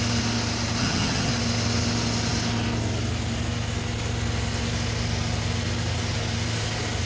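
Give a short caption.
Heavy truck's engine running, heard from inside the cab on a rough dirt track.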